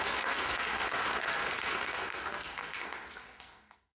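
Audience applauding after a speech, fading out to silence about four seconds in.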